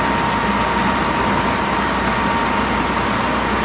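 Fire truck's engine running steadily at pump speed, feeding water to the charged hose lines, with a steady whine over the engine noise.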